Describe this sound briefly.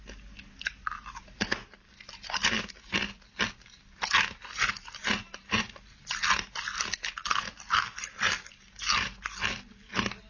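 A person biting and chewing frosty white ice cubes close to the microphone.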